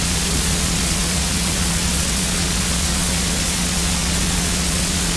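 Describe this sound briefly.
Steady hiss and static with a low steady hum: the noise floor of a transfer with no recorded sound.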